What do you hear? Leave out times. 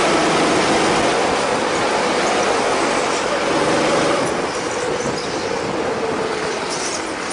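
Go-kart engine running on track, its pitch rising and falling with the throttle.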